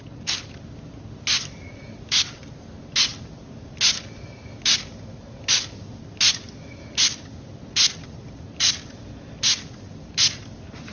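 Hand-pump water spritzer bottle misting in short squirts, about fourteen in a row at a steady pace of slightly more than one a second.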